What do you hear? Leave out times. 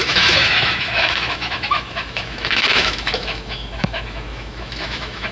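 A small pinscher dog panting softly while a harness is fastened on it.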